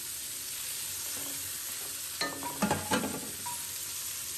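Sliced onions sizzling in ghee in an aluminium pot, a steady frying hiss, with a few sharper clatters of a stirring utensil against the pot between two and a half and three seconds in. The onions are still pale, early in frying toward golden brown.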